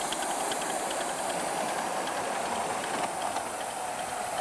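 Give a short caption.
Ride-on miniature live-steam locomotive running.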